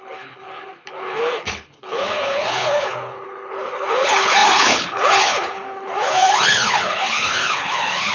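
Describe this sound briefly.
Electric drive motors of an SG1203 'Ripsaw' RC tank whining as it drives around, the pitch rising and falling with the throttle.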